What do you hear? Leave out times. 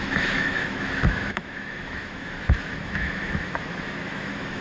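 Steady rushing movement noise on a body-mounted action camera as the wearer moves.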